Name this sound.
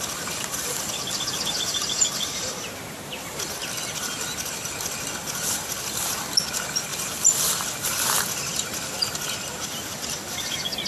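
bird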